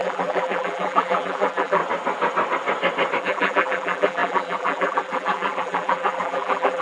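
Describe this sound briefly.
LMS Black 5 two-cylinder 4-6-0 steam locomotive working a train, its exhaust beats coming in a steady quick rhythm across the valley.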